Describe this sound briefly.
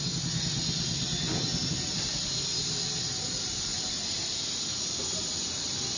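Steady high hiss of background noise.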